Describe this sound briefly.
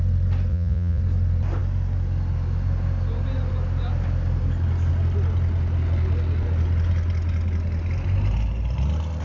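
Audi RS6 C7 Avant's twin-turbo V8 breathing through Milltek straight pipes.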